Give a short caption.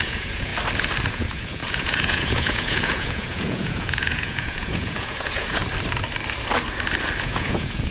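Wind buffeting the microphone over the rolling noise of a Marin Alpine Trail XR mountain bike riding down a rough trail, with scattered knocks and rattles from the bike over bumps.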